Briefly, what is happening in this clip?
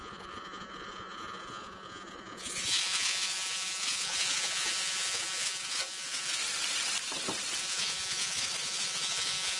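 Chicken steaks sizzling in a frying pan on a gas stove.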